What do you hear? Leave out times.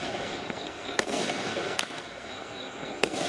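TNT Hope and Glory firework barrage cake firing shot after shot: a string of sharp bangs with continuous crackling and fizzing between them.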